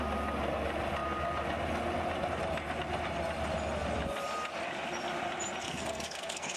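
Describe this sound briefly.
Heavy diesel engines of 12-wheel dump trucks tipping their beds and a Komatsu bulldozer running together, their deep drone fading and returning several times.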